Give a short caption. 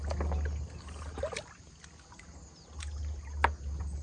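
River water lapping and trickling against a floating wooden deck, over a steady low rumble. Scattered light clicks and taps come through at intervals.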